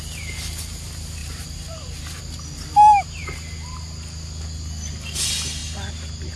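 Forest ambience: a steady high insect drone over a low hum, with scattered faint bird calls. One short, loud arched chirp comes about two and a half seconds in.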